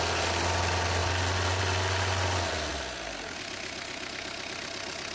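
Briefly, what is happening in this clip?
Steady low engine rumble with a few sharp clicks.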